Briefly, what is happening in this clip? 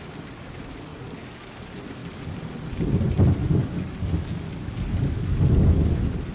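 Rain and thunder ambience: a steady rain hiss with two low rumbles of thunder swelling and fading.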